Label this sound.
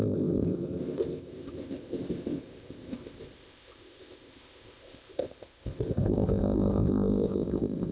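underwater bubbles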